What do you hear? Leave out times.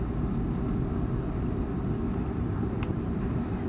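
Airbus A330 cabin noise while the airliner taxis: a steady low rumble from its engines at taxi power and its wheels rolling over the taxiway, with a few faint clicks.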